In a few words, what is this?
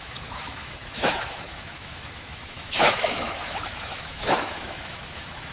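water splash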